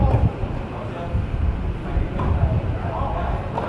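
Background chatter of people's voices over a steady low rumble, with a few faint sharp clicks of tennis balls struck by rackets during a doubles rally.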